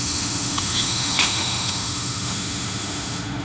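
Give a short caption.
Crickets chirping steadily in a night chorus over a low steady hum.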